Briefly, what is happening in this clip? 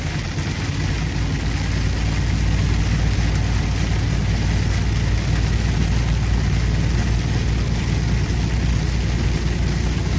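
Truck engine running steadily while driving, heard from inside the cab, over a steady hiss of road and rain noise.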